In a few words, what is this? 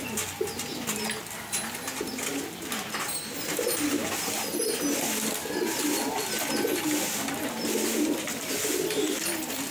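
pigeon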